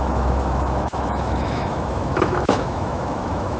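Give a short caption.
A few faint clicks and a light knock from a screwdriver and its bit being handled, over a steady low background hum.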